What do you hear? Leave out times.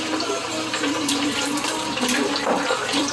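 Potato chips deep-frying in hot oil.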